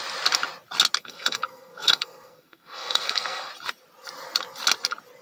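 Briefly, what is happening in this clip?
Hard plastic clicking and clacking from a small Mighty Thor Happy Meal figure as its action feature, the hammer arm, is worked over and over. The clicks are sharp and come singly or in quick little runs.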